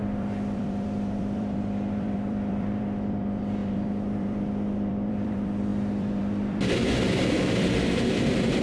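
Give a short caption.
Machinery of a robotic sand-milling cell running.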